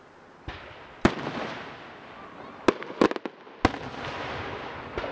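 Aerial fireworks shells bursting: a loud bang about a second in, then three or four sharp reports in quick succession around three to four seconds in, each followed by a long rolling echo.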